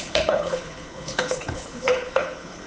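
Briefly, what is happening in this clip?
Wooden spoon knocking and scraping against a glass pitcher of sangria as fruit slices are pushed down into it, with about six sharp knocks spread through.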